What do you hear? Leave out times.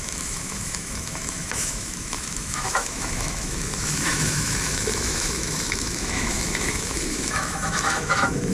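Softshell crabs sizzling over hot charcoal on a grill's steel grate, a steady frying hiss.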